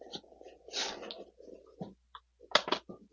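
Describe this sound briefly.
Hands handling a cardboard box and the plastic-wrapped machine inside it: scattered light clicks and taps.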